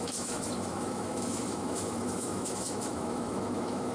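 Spring rolls frying in an electric deep fryer: a faint steady sizzle of hot oil with scattered soft crackles.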